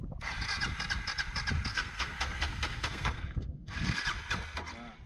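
Motorcycle's electric starter cranking the engine in two goes: about three seconds, a brief stop, then about one more second.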